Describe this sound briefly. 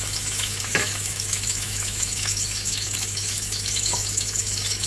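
Sliced onions and chopped garlic sizzling in hot oil in a pan, stirred with a wooden spoon that knocks against the pan a few times. A steady low hum runs underneath.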